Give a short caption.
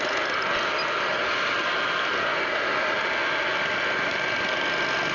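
Milling machine spindle running with a boring head fed into a casting, boring out a radius. The machine gives a steady running sound with several even tones, holding level throughout.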